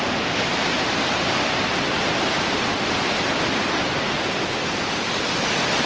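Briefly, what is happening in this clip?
Loud, steady rush of whitewater as a fast, swollen mountain river pours over and around boulders.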